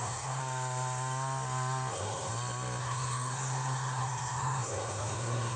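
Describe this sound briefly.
Small YAMAMAX chainsaw running at high speed as it rips lengthwise along a coconut palm trunk.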